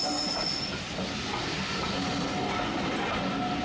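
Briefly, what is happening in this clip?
Railway passenger coaches rolling past close by, their wheels squealing on the rails with several held tones.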